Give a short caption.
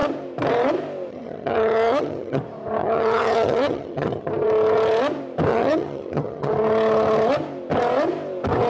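A car engine revved hard again and again.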